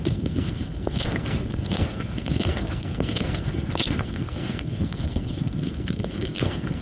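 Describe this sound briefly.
A large knife carving a stick.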